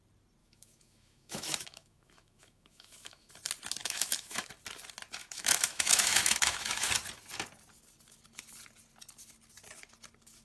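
Crumpled kraft packing paper rustling and crinkling as hands dig through a cardboard shipping box. It starts about a second in with a sharp rustle, grows loudest midway, then thins to a few light rustles before cutting off.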